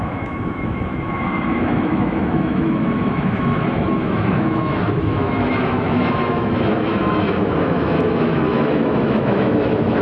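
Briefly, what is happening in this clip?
Airbus A320neo's Pratt & Whitney geared-turbofan engines at climb thrust after takeoff: a steady jet rumble with a high whine, growing louder as the airliner climbs toward overhead.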